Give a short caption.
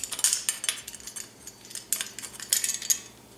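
Homemade shrinking pliers, locking Vise-Grip pliers with welded-on steel teeth, clicking and clinking as they crimp folds into the edge of a thin steel sheet, with the sheet rattling. The clatter comes in four short bursts, over a low steady hum.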